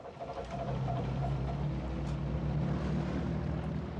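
Motorboat engine running with a steady low hum that builds up over the first second, heard from a film soundtrack.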